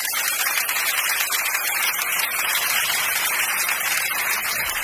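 Audience applauding, a steady even clatter of many hands.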